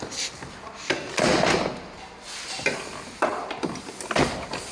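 A car door being taken off: a series of irregular sharp knocks and clicks of metal and plastic as the door is handled and worked on at its hinge pillar, the loudest about one and a half seconds in.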